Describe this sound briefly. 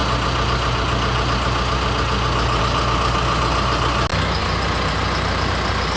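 2010 John Deere 410J backhoe loader's diesel engine running steadily while the backhoe boom and bucket are worked hydraulically.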